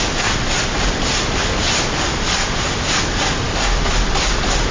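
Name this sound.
paintbrush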